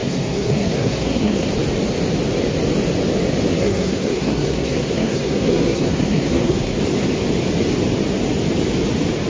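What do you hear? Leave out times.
Steady rushing of water churning out below a river weir's sluice gates, an even noise with no breaks.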